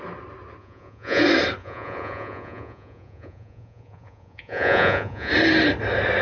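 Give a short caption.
A woman crying: gasping, sobbing breaths with pauses between them.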